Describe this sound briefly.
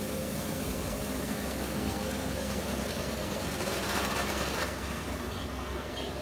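Kubota Dynamax Rebel ER470 rice combine harvester running steadily up close as it moves through the field, its diesel engine giving a constant hum.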